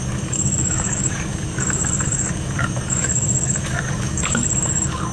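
Insects calling from the riverbank forest: a faint, very high pulsing trill about three-quarters of a second long that repeats every second and a bit, four times, over a steady high insect drone. A few faint light clicks and a little water lapping can be heard underneath.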